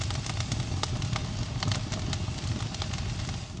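Fire burning, with many sharp crackles over a low rumble. It starts abruptly and cuts off suddenly just before the end.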